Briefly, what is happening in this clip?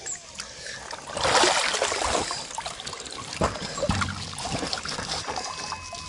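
Shallow river water splashing and dripping as a large, freshly caught fish is lifted and handled.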